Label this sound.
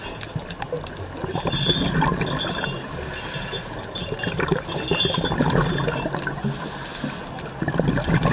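scuba bubbles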